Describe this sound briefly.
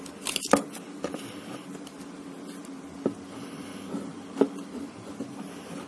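Sharp clicks and taps from a smartphone's display panel and plastic frame being handled by hand.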